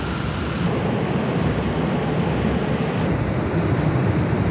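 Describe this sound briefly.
Steady rushing noise of floodwater: a muddy river torrent.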